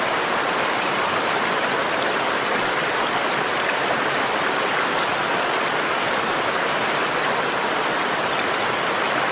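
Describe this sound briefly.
Mountain river rushing over rocks: a steady, even wash of flowing water.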